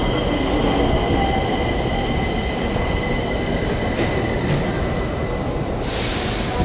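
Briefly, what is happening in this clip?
Subway train coming into the station and slowing to a stop, with a low running rumble and steady high-pitched squealing from the wheels and brakes.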